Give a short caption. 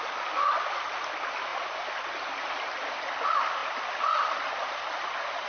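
Steady rush of a river flowing.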